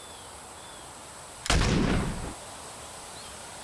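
A single rifle shot about two seconds in: a sharp crack followed by a short echoing tail that dies away within a second.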